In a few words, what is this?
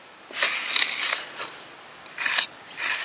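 scraping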